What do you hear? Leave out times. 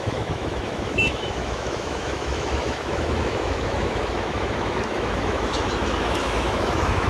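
Steady traffic noise from passing vehicles, swelling and fading several times over a low rumble.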